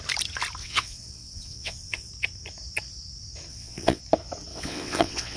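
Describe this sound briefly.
Hands and bare feet squelching and splashing in muddy shallow water, in scattered bursts, over a steady high drone of insects.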